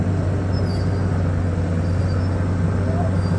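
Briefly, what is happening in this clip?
Cat D5N LGP crawler dozer's diesel engine running steadily with a low, even hum while the machine pushes a load of dirt.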